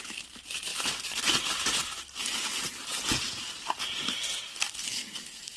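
Plastic bubble wrap crinkling and crackling as it is pulled open and unwrapped by hand, in irregular bursts of rustle.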